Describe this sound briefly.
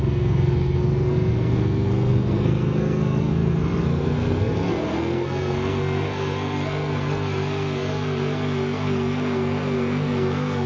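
Pickup truck engine revving hard under load on a truck pull.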